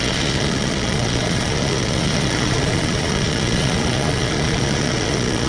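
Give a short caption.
AS350 Ecureuil helicopter's turbine and main rotor running on the ground.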